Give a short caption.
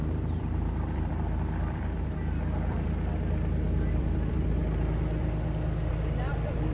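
A steady, loud low motor hum with several pitched lines, running unchanged throughout, with faint voices behind it.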